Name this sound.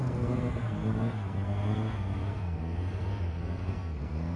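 pickup engine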